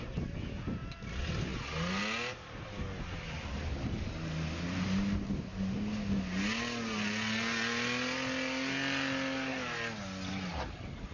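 4x4 SUV engine revving hard as the truck powers through a mud hole, with mud and water splashing from the tyres. The revs rise briefly about two seconds in, then climb and hold high for several seconds before dropping near the end.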